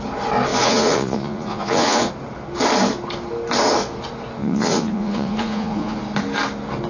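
Slurping tempura udon noodles from the pan: about six short, loud slurps, roughly a second apart, with a double one near the end.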